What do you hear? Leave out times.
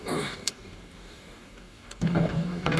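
Freight train in a rail yard.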